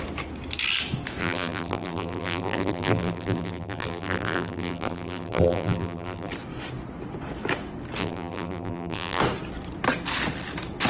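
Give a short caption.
Packaging being opened and handled by hand: crinkling and tearing of wrap and cardboard with scattered taps and knocks.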